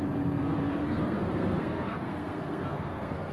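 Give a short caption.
City street traffic noise.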